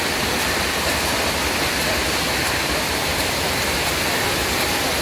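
Steady, even rushing noise of a swimming-pool venue during a race, with no single sound standing out.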